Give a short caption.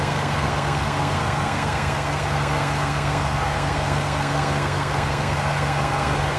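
A steady background hum of running equipment, with a fainter hiss and no separate events.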